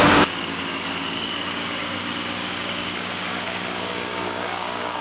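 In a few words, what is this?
powered parachute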